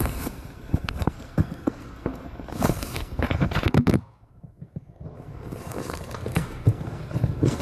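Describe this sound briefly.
Handling noise on a phone's microphone: irregular rubbing and scuffing with scattered knocks and thumps as the phone is moved about and held against things.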